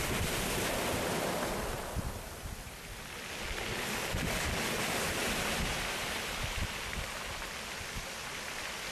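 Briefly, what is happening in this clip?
Rough-sea waves washing up and drawing back over a stony shore.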